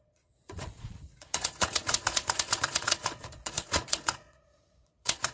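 A 1942 Remington Envoy portable typewriter being typed on, its typebars striking a freshly re-covered platen: a quick run of keystrokes from about one and a half seconds in to about four and a half, then a few single strokes near the end.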